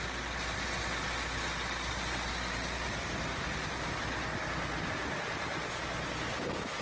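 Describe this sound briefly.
Refuse truck's diesel engine idling steadily.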